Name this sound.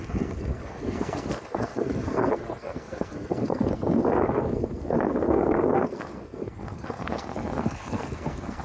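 wind noise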